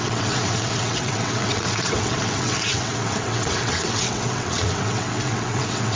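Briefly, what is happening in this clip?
Rapala fillet knife cutting a walleye on a cleaning table: irregular short scrapes and clicks as the blade slices along the rib bones and the fish and knife tap the table.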